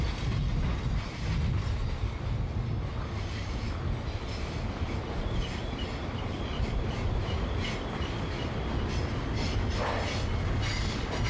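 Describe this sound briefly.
A freight train rolling past with a steady low rumble of engines and cars.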